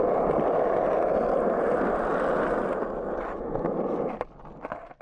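Skateboard wheels rolling across a smooth concrete skatepark surface, a steady rolling rumble that fades away about four and a half seconds in.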